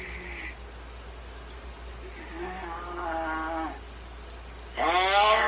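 A voice on an old exorcism recording: a faint utterance, then a louder, drawn-out one with its pitch sliding down from about four and a half seconds in. It is the possessed person answering in Italian as the demon.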